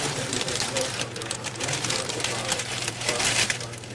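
Dry leaf litter rustling and crackling in quick, irregular clicks, busiest near the end, over a low steady hum.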